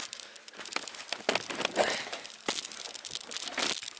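Irregular rustling, clicks and knocks of handling noise as a trolling-motor battery box is carried with a swinging handheld camera.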